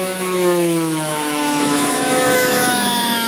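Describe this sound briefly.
Radio-controlled scale model airplane's engine running at high revs, the propeller whining as the Skyraider A1 model rolls past on the runway.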